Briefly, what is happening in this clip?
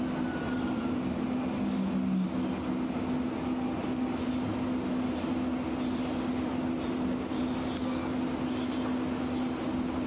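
Muni Metro light rail vehicle running on its tracks, heard from inside the cab: a steady motor hum over continuous wheel and rolling noise.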